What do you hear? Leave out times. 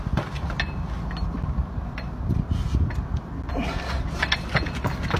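Light footsteps and taps on a paved pavement, coming as a string of faint, irregular clicks over a low outdoor background hum.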